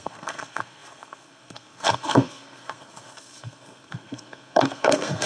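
Handling noise from a trading-card box and its foam insert being moved: faint scattered clicks and scrapes, with brief clusters of louder knocks about one and a half seconds in and again near the end.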